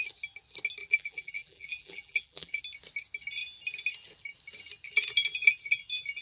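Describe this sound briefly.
Small metal bell on a goat's collar jingling steadily as the goat grazes, over frequent crisp clicks and crunches of dry grass being torn off and chewed close by.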